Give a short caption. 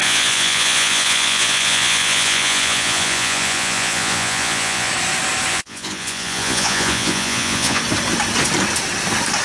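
Machinery of a brake fluid bottling line running: a steady mechanical din with long stretches of high hiss.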